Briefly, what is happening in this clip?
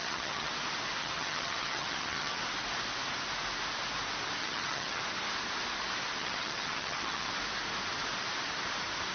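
Heavy artificial rain from an indoor rain-test rig pouring onto a tent.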